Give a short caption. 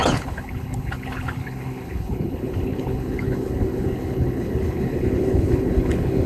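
Water rushing and splashing along the hull of a Windrider 17 trimaran under way, with wind buffeting the microphone.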